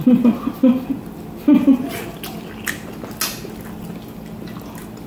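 A person eating a bite of sausage: a few short vocal murmurs in the first two seconds, then quiet chewing with scattered sharp mouth clicks and smacks.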